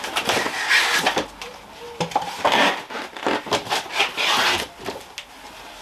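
Cardboard scraping and rustling as a smaller inner box is slid up and lifted out of a larger carton, with irregular swishes and a few knocks of cardboard against cardboard.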